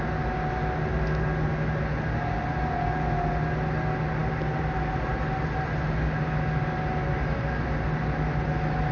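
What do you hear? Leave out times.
Steady low drone of a cargo ship's machinery while its deck crane hoists a tween-deck pontoon.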